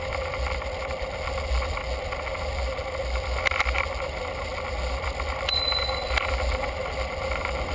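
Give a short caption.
Wind rumbling on a bicycle-mounted camera's microphone, mixed with steady road noise from the moving bike.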